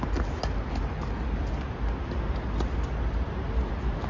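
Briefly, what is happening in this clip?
Tennis balls struck by racquets and bouncing on a hard court during a rally.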